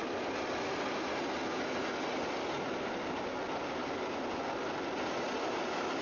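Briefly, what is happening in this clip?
Diesel-hauled freight train.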